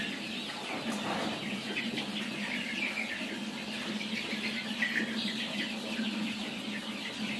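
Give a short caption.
A large flock of young nati (Indian country) chickens peeping and cheeping continuously, many short high chirps overlapping, over a steady low hum.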